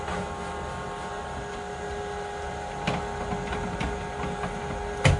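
Arctic Air Ultra personal air cooler's small fan running with a steady hum, while its plastic housing and cooling cartridge are handled: a few plastic clicks, the sharpest about five seconds in.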